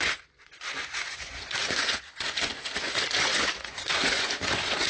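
A sheet of paper being crumpled and handled in the hands: a dense crinkling crackle that begins a moment in.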